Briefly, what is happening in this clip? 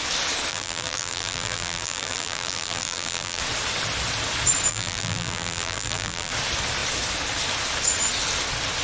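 Steady rain falling.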